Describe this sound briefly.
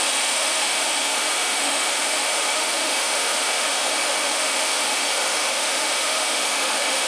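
Steady blower noise throughout.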